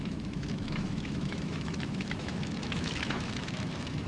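Timber bonfire crackling under a mill chimney, a steady noisy burn sprinkled with many small pops. It is the fire Fred Dibnah's method lights in the undercut base to burn through the wooden props, so that the chimney drops.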